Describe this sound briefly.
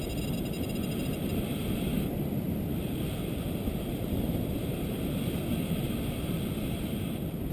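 Steady rush of wind over the microphone of a paraglider in flight, a low rumbling noise with no pauses.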